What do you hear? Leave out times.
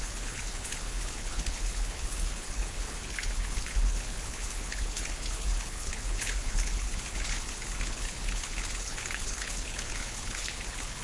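Rain falling steadily, with many small separate drop ticks, over a constant low rumble.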